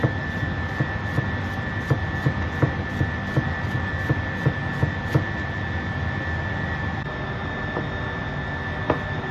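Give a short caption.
Chef's knife knocking on a plastic cutting board while slicing.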